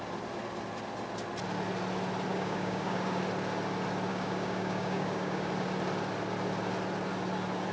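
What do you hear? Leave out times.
Machinery of a small feed pellet plant running: a steady electric-motor hum over dense mechanical noise from the mixer and screw conveyors.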